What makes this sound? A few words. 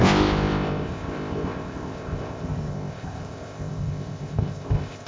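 knocking and thunderstorm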